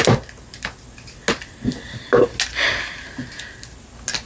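Curling wand and its cord being handled and unwound: scattered sharp clicks and knocks, the loudest about a quarter-second in and again about two and a half seconds in.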